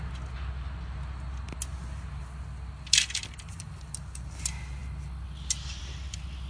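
Greenhouse fiber frame poles clicking and knocking as they are handled and fitted together. The loudest is a sharp clatter about three seconds in, and single clicks follow about a second and two seconds later, over a steady low rumble.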